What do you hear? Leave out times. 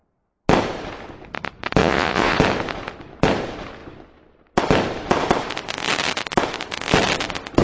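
Aerial fireworks display: rapid volleys of shell bursts and crackling, with sharp bangs coming in dense clusters separated by a few short breaks.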